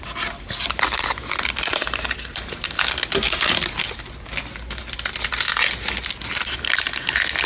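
Wrapper of a Panini Past & Present basketball card pack crinkling and tearing as it is pulled open. The crackling starts about half a second in, eases off midway, then comes back louder and busier near the end.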